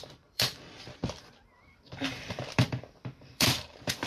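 A clear plastic bead storage box being handled, giving a series of sharp plastic clacks at irregular intervals of about half a second to a second, with quieter rustling between.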